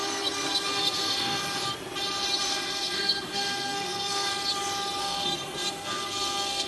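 CNC router spindle running with a steady high whine while the machine works a panel, with a hissing cutting noise that swells and fades every second or so.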